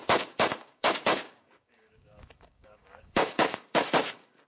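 Gunshots from a firearm fired in two quick strings: about five shots in the first second and a half, then after a pause of about two seconds four more in rapid succession.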